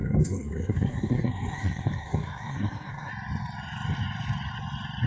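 Tractor engine running as it puddles a flooded paddy field, heard as an uneven low rumble with a steady hum above it.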